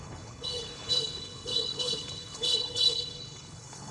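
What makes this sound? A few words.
tone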